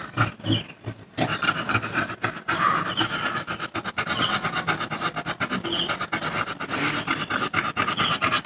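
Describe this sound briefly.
Animal sounds.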